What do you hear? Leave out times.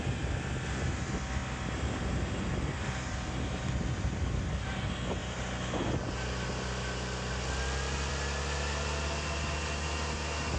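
Westwood ride-on mower's twin-cylinder engine running hard as the mower accelerates along a road to nearly 30 mph, with rising whines over the engine note.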